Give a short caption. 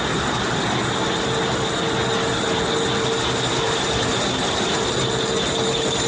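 Automatic toilet paper rewinding machine running at speed: a steady high whine over a fast mechanical clatter.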